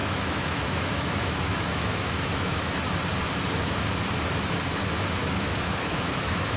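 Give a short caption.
Steady rushing noise of air and engines inside a Boeing airliner's flight deck in flight.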